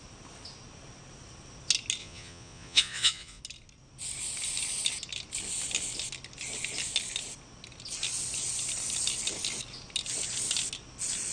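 An aerosol spray-paint can hissing in repeated bursts of one to two seconds with short breaks, as a shot target is painted over white. A few sharp clicks come first.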